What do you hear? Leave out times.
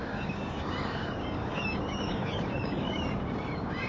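A flock of birds calling.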